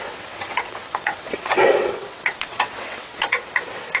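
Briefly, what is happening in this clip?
Hand ratchet clicking in irregular short runs as the sump pan bolts are tightened, with a few sharp metal knocks from the tool.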